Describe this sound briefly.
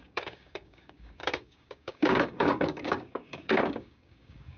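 Rental quad roller skates knocking and thudding as they are handled and bumped together.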